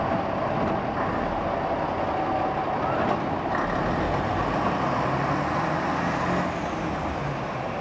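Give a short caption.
Porter diesel switcher locomotive's engine running steadily while shunting, with a few short clanks.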